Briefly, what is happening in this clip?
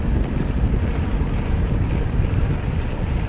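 Wind buffeting the action camera's microphone while a mountain bike rolls along a gravel road, with a constant crackle of the tyres crunching over loose stones.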